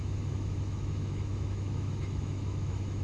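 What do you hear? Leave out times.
Steady drone of an ATR 72-600's turboprop engines and propellers heard inside the cabin: a constant low hum over an even rushing noise.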